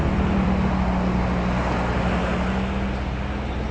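A motor engine's low steady hum, dropping a little in pitch and slowly fading as it moves away, over a steady wash of surf and wind.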